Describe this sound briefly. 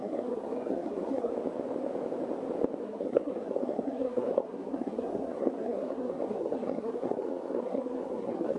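Steady, muffled static-like rushing noise from videotape playback.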